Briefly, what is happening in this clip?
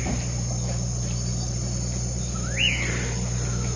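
Steady chorus of night insects such as crickets, over a low steady hum.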